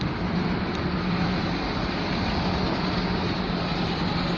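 Steady road and engine noise inside a moving vehicle's cab, with a constant low engine drone under the rush of tyres and air.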